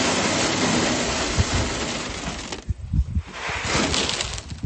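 Pelleted cattle feed poured from a plastic bucket into a plastic creep feeder hopper: a steady rush of pellets, easing off a little under three seconds in, then a second, shorter pour.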